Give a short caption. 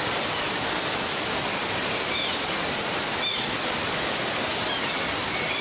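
Steady outdoor background noise, an even hiss.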